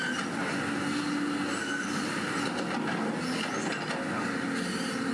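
D58E crawler bulldozer working, a steady diesel drone with short high squeaks and faint clanks from its steel tracks.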